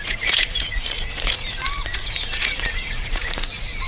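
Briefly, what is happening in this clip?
Great hornbills calling.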